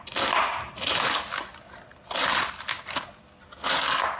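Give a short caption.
Knife slicing through a head of cabbage on a plastic cutting board: each stroke is a crisp crunching rasp ending in a knock of the blade on the board.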